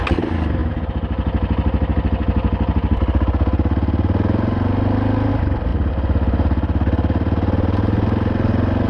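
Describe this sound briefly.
Honda XR650R single-cylinder four-stroke engine, with a freshly rebuilt top end, an uncorked exhaust and a stage one Hot Cams camshaft.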